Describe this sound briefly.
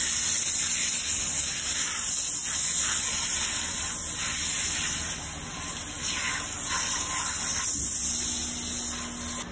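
Water spraying from a hose spray wand onto a horse's wet coat.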